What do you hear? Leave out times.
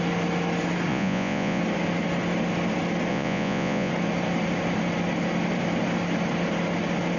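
Truck-mounted mobile crane's diesel engine running steadily close by, holding a steady pitch that shifts slightly a few times.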